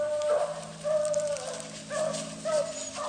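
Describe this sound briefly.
A pack of beagles baying on a rabbit's track, long drawn-out howls following one after another.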